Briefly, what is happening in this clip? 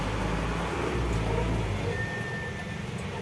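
Truck engine running, heard from inside the cab in slow traffic.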